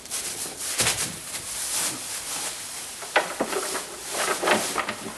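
Shuffling movement on a straw-covered floor, with a few irregular wooden knocks and clatters: about a second in, around three and a half seconds in, and again between four and a half and five seconds in.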